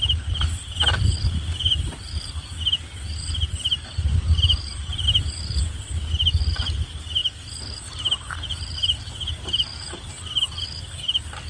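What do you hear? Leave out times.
Low, uneven rumbling and bumping with a few sharp clicks, from a zebra dove feeding its two chicks bill-to-bill in a twig nest.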